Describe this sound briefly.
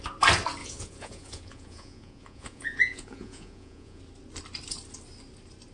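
Goslings dabbling and splashing in shallow bathtub water, in short irregular splashes.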